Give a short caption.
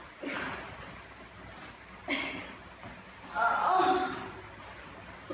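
A woman breathing hard from exertion during plank knee-to-elbow crunches.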